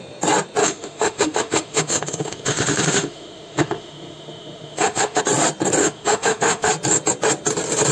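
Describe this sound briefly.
Metal spoon scraping and stirring damp soil around the bottom of a stainless steel saucepan: rapid repeated gritty strokes, broken by a few short pauses. The soil sample is being dried.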